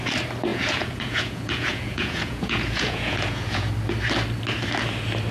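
Paper transfer tape crinkling and rustling as it is smoothed down by hand and rubbed with a plastic squeegee: faint, irregular crackles and scrapes, over a low steady hum.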